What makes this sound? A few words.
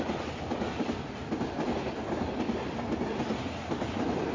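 train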